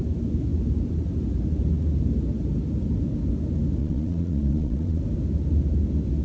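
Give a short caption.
Steady low rumble of outdoor background noise, with no bird calls standing out.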